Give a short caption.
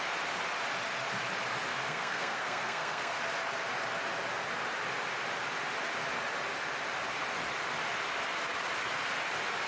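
O scale model trains running around the track: a steady rushing hiss of wheels and motors, with a faint steady hum underneath.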